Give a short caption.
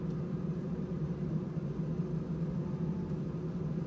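Steady, even hum of an Airbus A320 at taxi idle, its twin CFM56-5A engines running, heard inside the cabin from a seat over the wing.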